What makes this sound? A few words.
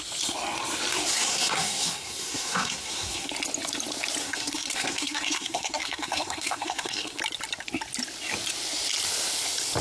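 pouring water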